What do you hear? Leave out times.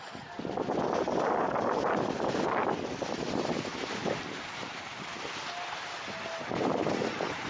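Small waves washing up onto a sandy beach, coming in several long surges that swell and fall back, with wind on the microphone.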